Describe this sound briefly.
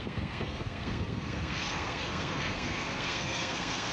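Engines and propellers of an ATR 72 turboprop airliner on final approach as it passes close by: a loud, steady rush with a faint high tone that slides slightly lower in pitch.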